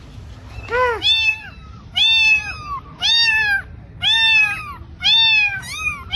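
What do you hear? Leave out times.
Kittens meowing.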